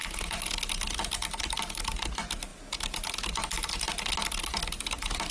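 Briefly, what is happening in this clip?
Typing on a custom Austin R2 mechanical keyboard fitted with lubed 67 g Zilent silent tactile switches and lubed Durock stabilizers.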